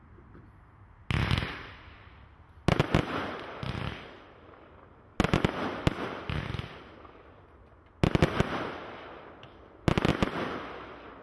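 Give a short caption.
Hallmark Fireworks' Shockwave firework cake firing after a faint hiss.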